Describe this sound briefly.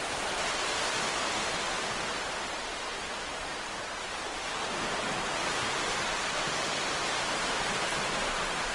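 Ocean waves: a steady wash of surf noise that slowly swells and eases.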